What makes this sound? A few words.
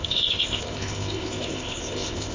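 bird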